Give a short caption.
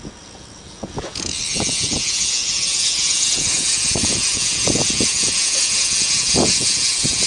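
Fishing reel being wound while a hooked fish is played.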